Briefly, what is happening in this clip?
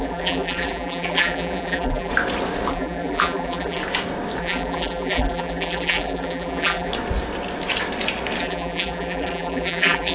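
Dog eating raw food off a hardwood floor.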